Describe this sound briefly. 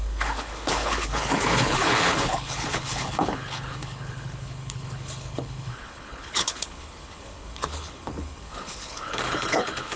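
Plywood edge being sanded by hand with a sanding block: spells of rubbing strokes of abrasive on wood. Between them a few sharp knocks of the wooden part being handled.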